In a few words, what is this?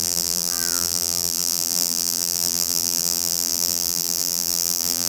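cicada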